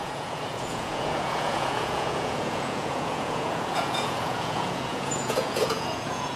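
Steady street background of road traffic, with a few sharp clinks about four seconds in, around six seconds and again near the end.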